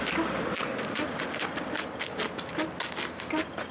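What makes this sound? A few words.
footsteps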